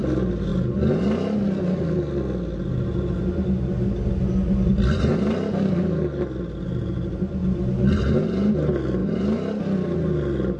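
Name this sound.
truck exhaust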